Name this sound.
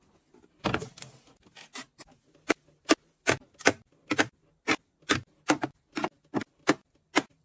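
objects placed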